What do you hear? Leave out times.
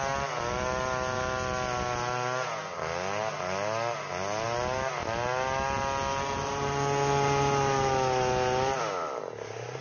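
Stihl 070 two-stroke chainsaw cutting through a felled log at high revs, its engine pitch repeatedly sagging as the chain bites into the wood and climbing again as it frees.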